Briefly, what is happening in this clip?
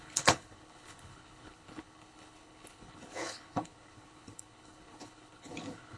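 A hand screwdriver driving tiny screws into the small DC motor mounts on a metal robot chassis: a long run of quick, irregular small clicks and scraping.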